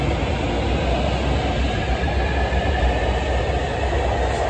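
Beijing Subway Line 8 metro train running alongside the underground platform behind the platform screen doors: a steady rumble with no clear breaks.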